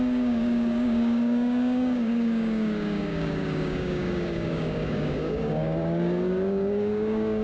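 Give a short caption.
Inline-four sportbike engine running at mid-to-high revs.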